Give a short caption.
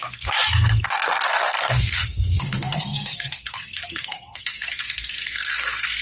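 Hard plastic toys being handled: plastic capsule eggs, balls and tubs rattling and clacking against each other.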